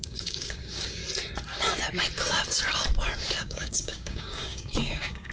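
Latex surgical gloves being stretched, snapped and rubbed close to the microphone: a string of sharp crackles and snaps, busiest in the middle.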